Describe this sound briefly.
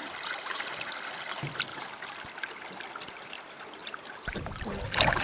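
Drift boat on a river: faint water sounds with an occasional knock.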